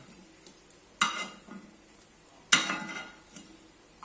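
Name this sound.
spoon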